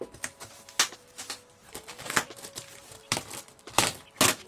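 Unboxing handling noise from a cardboard box, foam packing and a plastic bag: irregular sharp knocks and crinkles, the loudest just after a second in and again about four seconds in.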